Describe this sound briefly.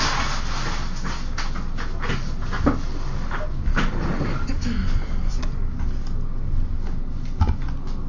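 Computer keyboard typing and clicking.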